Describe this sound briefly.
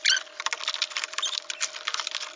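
Quick, irregular small clicks and taps of plastic car-door trim parts and clips being handled, over a faint steady hum.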